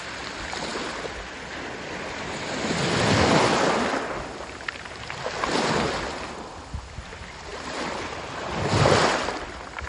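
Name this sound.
waves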